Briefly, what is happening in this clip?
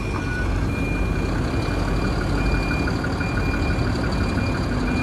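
Heavy goods truck reversing.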